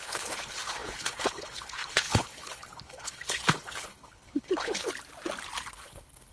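Creek water splashing and sloshing as dogs and a person wade through it: irregular splashes over a trickling stream.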